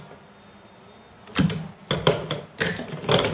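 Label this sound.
sewing machine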